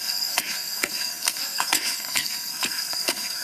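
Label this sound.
mortar and pestle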